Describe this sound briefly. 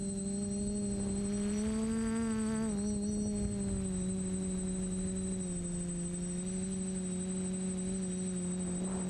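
TBS Discovery quadcopter's brushless motors and propellers running in flight, heard from the GoPro on its frame: a steady hum whose pitch wavers with throttle.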